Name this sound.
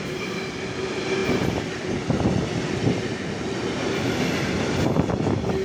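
freight train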